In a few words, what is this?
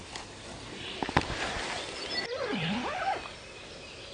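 birds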